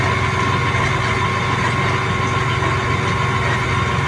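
KitchenAid stand mixer's electric motor running at a steady speed, beating heavy whipping cream on its way to butter.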